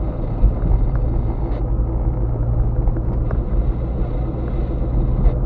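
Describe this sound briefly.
Car driving, heard from inside the cabin: a steady low rumble of engine and tyre road noise, with a few short knocks.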